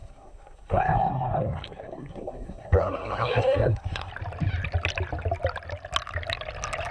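Underwater audio on a diver's action camera: a muffled low rumble of water with bubbling and small clicks. Two drawn-out pitched tones sound in the first four seconds.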